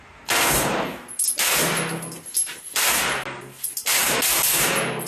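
Glock pistol with a ported barrel firing on full auto: four bursts of rapid shots, the first about half a second in.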